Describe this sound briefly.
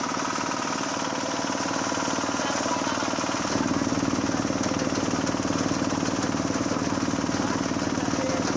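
Zaaga Inotech rice combine harvester running steadily at close range.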